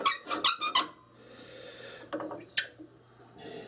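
Metal clanks on a wood lathe's tool rest as it is moved and repositioned: about five quick ringing knocks in the first second, then a few softer knocks near three seconds.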